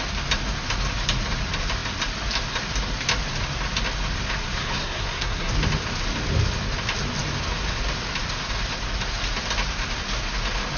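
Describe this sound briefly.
Heavy rain falling steadily in a thunderstorm, with individual drops ticking sharply on nearby surfaces.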